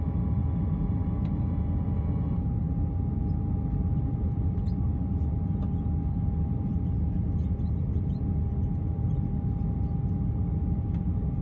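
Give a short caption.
Airbus A319 cabin noise during the descent to landing: a steady rumble of engines and rushing air, with a steady whine running through it.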